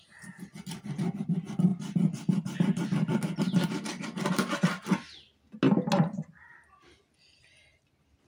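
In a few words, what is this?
water tap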